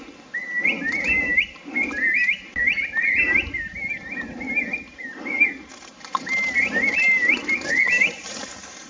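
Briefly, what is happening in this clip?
A songbird singing: a near-continuous string of short, rapid warbled phrases, repeated over and over with only brief breaks.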